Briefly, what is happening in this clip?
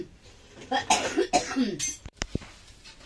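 A person coughing in two short bouts of several coughs each.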